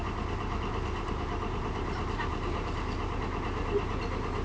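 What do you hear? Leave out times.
A boat's engine running steadily with a low rumble.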